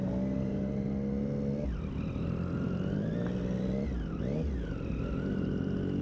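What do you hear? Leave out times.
Triumph Street Triple's three-cylinder engine accelerating hard through the gears, its revs climbing and dropping with each shift.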